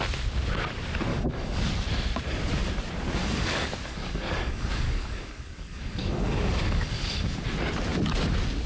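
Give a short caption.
Wind rushing over the microphone while skiing fast through powder.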